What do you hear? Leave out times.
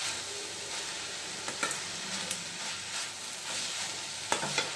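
Grated carrot sautéing in oil in a stainless steel kadai on a low flame, a steady sizzle. The steel spatula scrapes and clinks against the pan several times as the mixture is stirred.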